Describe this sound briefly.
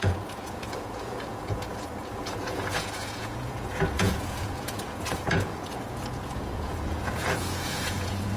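A dark stirring utensil working a thick sauce around a metal saucepan, with irregular knocks and scrapes against the pan's sides and bottom, over the faint steady hiss of the simmering pan.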